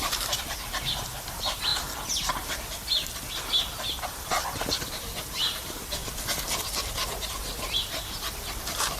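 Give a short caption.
Two dogs play-fighting, faintly panting, with scattered brief sounds of mouthing and scuffling as they grab at each other.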